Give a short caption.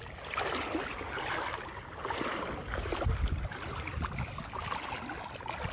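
Water sloshing and splashing in several surges during the fight with a big black drum hooked on a small spinning rod.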